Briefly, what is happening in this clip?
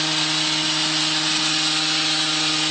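Stihl HS 56 C two-stroke gas hedge trimmer running steadily at high revs while cutting through a shrub.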